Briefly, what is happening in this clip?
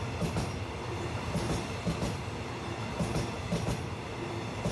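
Hitachi diesel locomotive 4511 hauling a passenger train past.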